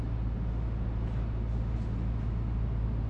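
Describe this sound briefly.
Steady low hum and hiss of background noise, with a few faint soft knocks.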